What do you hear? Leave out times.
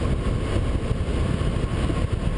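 Car driving at speed, heard through a bumper-mounted action camera: a steady, heavy low rumble of road and wind noise, dipping briefly a few times.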